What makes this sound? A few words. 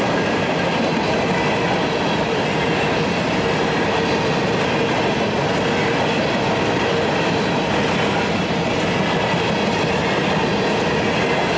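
freight train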